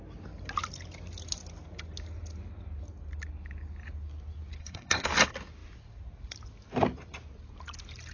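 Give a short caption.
Die-cast toy cars handled on rocks.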